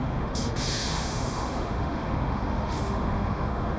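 Steady street-traffic rumble, broken by a sharp hiss of released air from a vehicle's air brakes about half a second in that lasts just over a second, and a shorter hiss about three seconds in.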